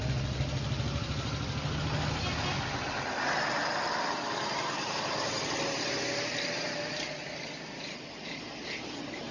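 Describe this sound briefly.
Heavy military trucks and armoured vehicles in a convoy, diesel engines running as they roll past.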